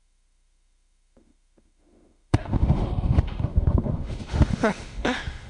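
A low hum with almost nothing else, then an abrupt click about two seconds in, after which several people's voices talk loudly over one another.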